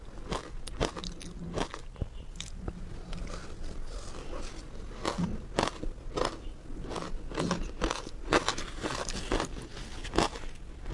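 Shaved ice dusted with matcha powder being bitten and crunched in the mouth, close to a clip-on microphone: a run of sharp, irregular crunches, one or two a second, some bunched closer together.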